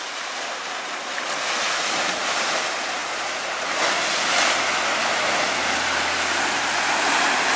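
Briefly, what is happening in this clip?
Rushing noise of a four-wheel-drive truck driving a wet dirt trail.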